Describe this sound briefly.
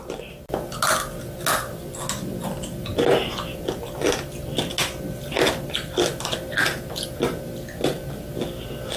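Close-up chewing of tanghulu, strawberries and orange segments in a hard candied-sugar shell: irregular crisp crunches and clicks as the brittle coating is bitten and chewed.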